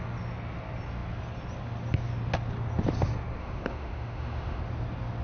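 A football kicked hard about one and a half seconds in, followed over the next two seconds by a few sharper knocks of ball on the goalkeeper's gloves and of him diving onto the grass.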